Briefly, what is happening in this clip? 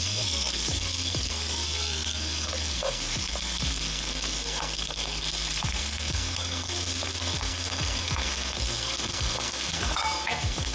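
Diced onion and minced garlic sizzling in hot oil in a nonstick wok while a spatula stirs, scraping and tapping against the pan.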